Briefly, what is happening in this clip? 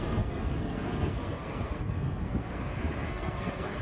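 Clyde-EMD streamlined diesel locomotive hauling a passenger train, its engine rumbling steadily and growing louder as it draws near.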